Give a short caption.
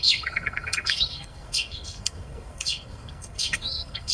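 Several small birds chirping and singing in the surrounding trees, with quick repeated trills now and then. Scattered faint clicks are heard among them.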